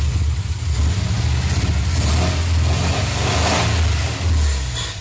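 Mitsubishi Colt T120's engine running with the revs rising and falling, as aerosol cleaner is sprayed into it.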